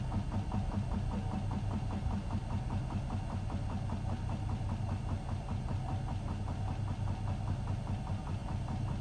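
Hotpoint WMFUG 942 front-loading washing machine running, a steady low motor hum with fast, even ticking as the drum turns.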